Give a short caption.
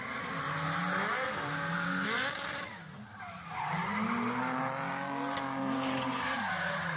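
Drift car engine revved hard and let off again and again, its pitch swinging up and down, with tyres squealing as the car slides through the corners.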